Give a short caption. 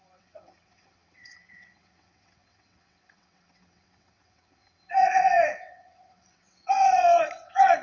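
A voice shouting drawn-out drill commands.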